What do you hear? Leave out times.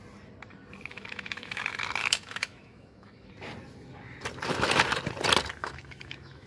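Plastic toy cars and toys being handled.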